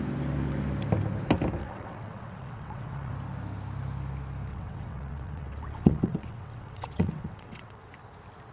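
Kayak on the water: a few sharp knocks and splashes from paddle and hull, over a steady low mechanical hum that fades out about two-thirds of the way through.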